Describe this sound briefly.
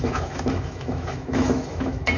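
Wooden spatula stirring and scraping a thick, wet mixture of ground ginger and melting sugar around a nonstick pan, in quick irregular strokes, over a steady low hum.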